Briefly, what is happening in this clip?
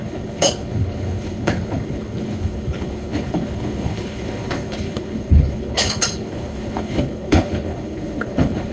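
Irregular household knocks and light clatters, like objects being handled and set down.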